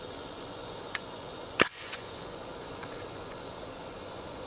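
CO2-powered .177 BB gun firing once, a single sharp pop about two seconds in, with a fainter click shortly before and after it, over a steady outdoor background hiss.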